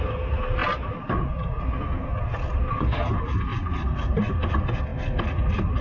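Hand ratchet clicking in short runs as a suspension bolt is turned, after a couple of sharp metal knocks about half a second in. A steady hum runs underneath.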